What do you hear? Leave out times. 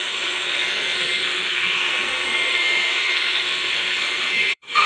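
Handheld electric air blower running steadily with a high-pitched motor whine, blowing dust off a tractor engine.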